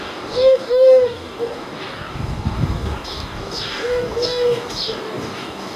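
A dove cooing: a low three-note coo phrase, short, long, short, given twice, about half a second in and again about three and a half seconds in. Small birds chirp thinly in between.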